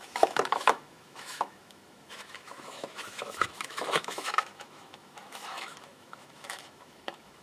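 Sheets of white card stock handled and folded by hand: scattered rustles, scrapes and light taps of card, loudest about half a second to half a second in and again around the middle.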